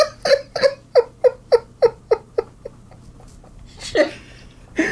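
A person laughing hard in a run of short, high-pitched bursts, about three a second, that trails off after about two and a half seconds, with another laugh near the end.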